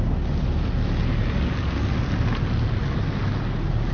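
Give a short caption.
Car engine running as an estate car drives up and stops, with wind noise on the microphone.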